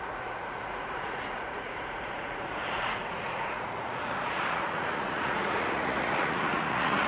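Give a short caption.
Boeing 747 freighter's four jet engines running at taxi power as it rolls past.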